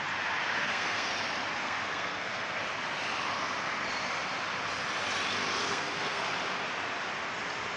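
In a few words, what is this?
road traffic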